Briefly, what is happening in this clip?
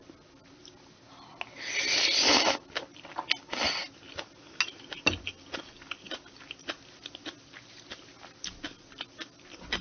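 Close-miked eating of stir-fried squid and noodles.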